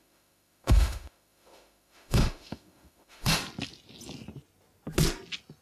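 Five heavy thumps about one to one and a half seconds apart, each dying away quickly, some followed by a few small clicks.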